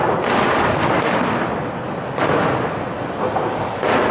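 Aerial firework shells bursting overhead: about five sharp bangs in four and a half seconds, each fading away slowly.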